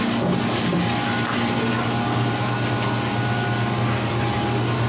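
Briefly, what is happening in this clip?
Steady hum and whir of commercial kitchen machinery, such as refrigeration and ventilation.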